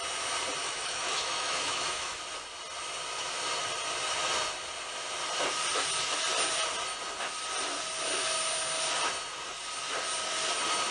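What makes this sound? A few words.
train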